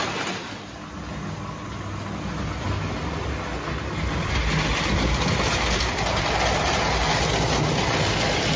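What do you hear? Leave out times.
Postwar Lionel O-gauge NW2 diesel switcher model running on three-rail track, its motor and wheels making a steady mechanical rumble.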